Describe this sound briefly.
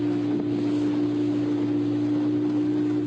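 Motorboat engine running steadily at speed.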